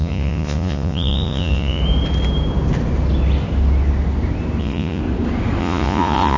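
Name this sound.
rumble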